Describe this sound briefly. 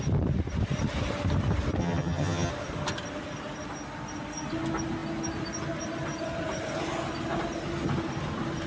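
Eicher truck running downhill on a long slope, heard from inside the cab.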